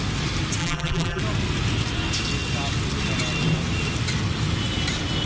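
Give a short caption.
Street ambience: a steady traffic rumble and background voices.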